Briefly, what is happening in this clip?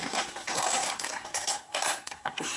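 Paper towel rubbing and crinkling as a brass padlock and its key are wiped clean, with many small metallic clicks and clinks of the lock being handled.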